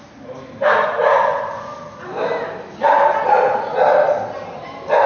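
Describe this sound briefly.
Dogs in shelter kennels barking.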